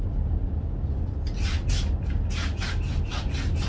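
Handheld plastic spray bottle misting a plant's leaves: a run of short hissing sprays in quick succession, starting about one and a half seconds in.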